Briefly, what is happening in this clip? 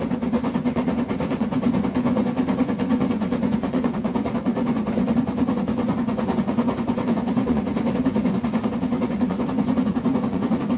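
HSB metre-gauge steam train running, with a steady rumble and wheel noise.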